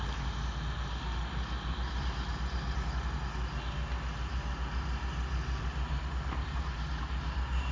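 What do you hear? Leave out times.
Volvo EW145B wheeled excavator's diesel engine running steadily as the machine digs.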